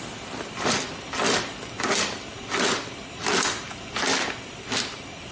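Cooked blue crabs rattling and sliding against each other and the sides of a large stockpot as it is shaken, seven shakes about two-thirds of a second apart.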